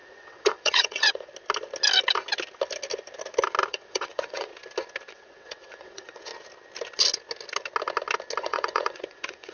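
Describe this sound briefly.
Stringing a tennis racquet on a drop-weight stringing machine: Volkl Cyclone polyester string pulled and fed through the frame in repeated rustling, scraping runs, with scattered sharp clicks and knocks from the clamps and machine.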